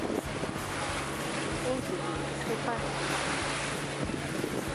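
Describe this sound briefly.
Sea wash and waves against a sailing yacht's hull under way, in irregular surges, with wind buffeting the microphone. A steady low drone runs underneath.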